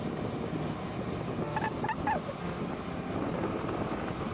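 Wind rushing over the microphone and road rumble from a vehicle in motion, steady throughout. A brief high-pitched call cuts through about two seconds in.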